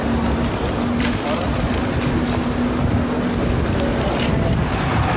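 City street ambience: footsteps clicking on the pavement, passersby talking, and a steady low hum that fades out a little after three and a half seconds in.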